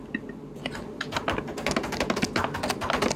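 Typing on a computer keyboard: a quick, uneven run of key clicks starting about half a second in.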